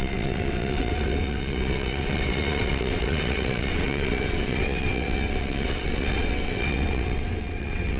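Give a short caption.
M1 Abrams tank on the move, heard from on top of its turret: a steady high whine from its gas-turbine engine over a constant low rumble of tracks and running gear.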